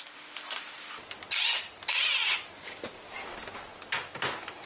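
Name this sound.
cordless drill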